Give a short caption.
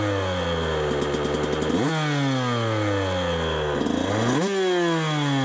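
A warmed-up 2019 KTM 125 SX two-stroke dirt bike engine with a 150cc kit and FMF exhaust, revved in four sharp jumps. After each one the revs sink away slowly.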